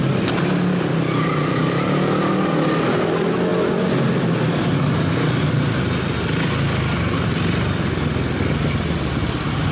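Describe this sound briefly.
Single-cylinder speedway motorcycle engine running steadily, its pitch wavering a little as the throttle is worked.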